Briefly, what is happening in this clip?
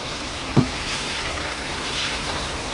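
A poori deep-frying in hot oil in a pan: a steady sizzle.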